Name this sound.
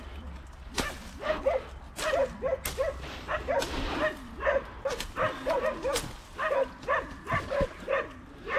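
dog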